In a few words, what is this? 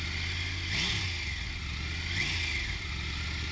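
motorcycle engine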